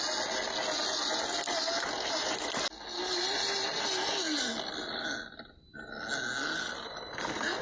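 Small electric motor and gearbox of an MN86K RC crawler whining as it drives through mud, the pitch falling and rising with the throttle; the sound drops sharply about two and a half seconds in and picks up again.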